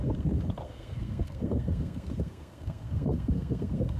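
Wind buffeting the microphone in low, uneven gusts, with small splashes of water against the side of the boat.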